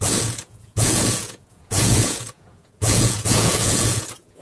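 Sewing machine stitching a seam in four short runs, the last one longer.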